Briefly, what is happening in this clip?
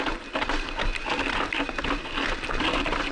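Mountain bike rolling over a rocky dirt trail: a dense, continuous rattle of crunching tyres and many sharp clicks and knocks from the bike.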